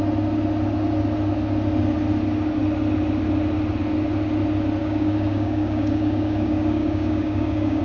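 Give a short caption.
Steady low mechanical hum made of a few held tones over a rumble, unchanging throughout.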